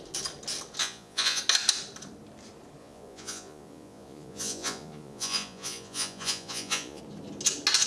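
Ratchet wrench clicking in several quick runs as the nuts holding the strut top to the strut tower are backed off.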